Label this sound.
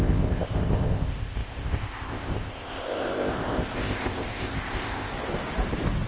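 surf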